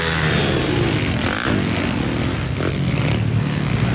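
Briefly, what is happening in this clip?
Several pit bike engines racing, their pitch rising and falling and overlapping as the riders accelerate and back off.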